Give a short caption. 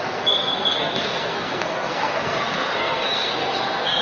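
Echoing hall ambience of a multi-court volleyball tournament: many voices talking at once, balls bouncing, and scattered short high squeaks.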